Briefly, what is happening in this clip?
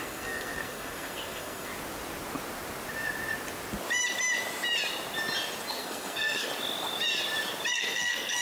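Small songbirds chirping, a run of short, high, repeated calls and brief trills over a faint steady outdoor hush.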